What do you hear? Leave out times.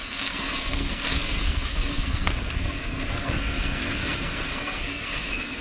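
A mountain bike rolling over a dry-leaf-covered dirt trail, heard from the rider's camera: tyre and trail noise with a steady whirring from the bike and scattered small clicks and rattles.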